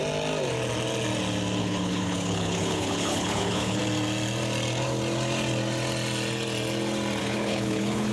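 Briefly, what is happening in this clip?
Engines of lifted 4x4 mud trucks running hard at high revs while driving through a mud hole.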